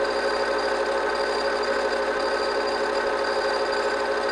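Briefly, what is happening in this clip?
Home-movie film projector running: a steady mechanical whir with a constant hum.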